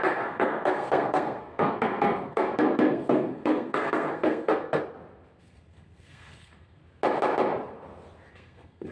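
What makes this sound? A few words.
rubber mallet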